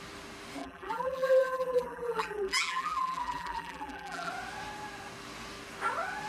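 Very young Alaskan Malamute–Siberian Husky mix puppy howling: a few thin howls, one falling slightly in pitch, then a longer wavering one that sinks and rises again, with another starting near the end.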